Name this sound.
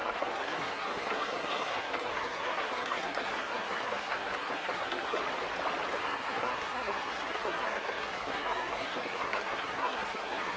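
ambient noise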